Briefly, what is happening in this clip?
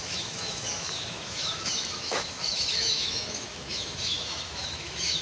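Many small birds chirping in short, quick calls over a steady low background noise.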